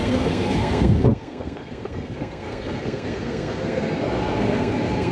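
Indistinct background noise of a busy shop with murmuring voices. The noise drops off abruptly about a second in, then slowly builds back up.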